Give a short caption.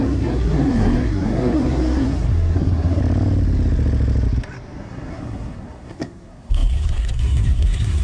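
Adventure motorcycle engine revving up and down as it is ridden, picked up on the rider's helmet camera.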